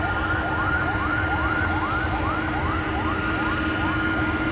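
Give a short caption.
Boeing 737 jet engines running during the landing rollout: a steady rumble with a high whine.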